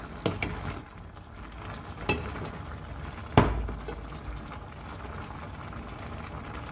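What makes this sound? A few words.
simmering food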